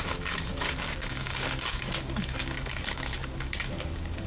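Plastic wrapper of an individually packed custard cake crinkling as it is opened. The crackles come thick and fast for the first couple of seconds, then thin out.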